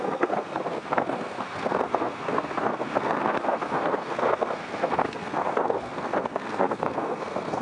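Wind buffeting the microphone of a moving motorcycle: a rough rush that keeps rising and falling, with the bike's running noise mixed underneath.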